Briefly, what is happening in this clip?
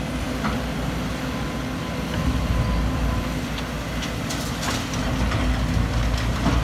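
Diesel engines of two Sumitomo SH210 hydraulic excavators and dump trucks running with a steady low drone as the excavators dig and load.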